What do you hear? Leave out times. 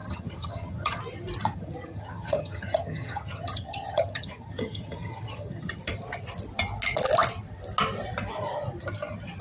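A metal spoon stirring spiced yogurt in a glass bowl, clicking and scraping against the glass in an uneven rhythm.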